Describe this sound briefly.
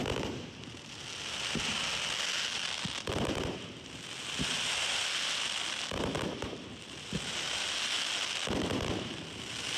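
Aerial fireworks going off.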